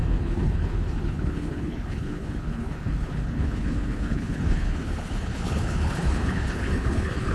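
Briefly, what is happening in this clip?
Street traffic: a steady low rumble of passing cars.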